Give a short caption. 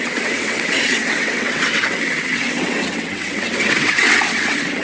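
Garden hose spraying water onto the trike's bodywork, a steady hiss and patter of spray.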